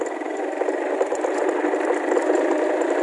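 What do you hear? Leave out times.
Motorcycle tricycle running along a rough dirt track, its engine mixed with the rattle and clatter of the sidecar frame.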